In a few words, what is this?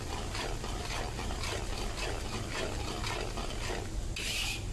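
stirring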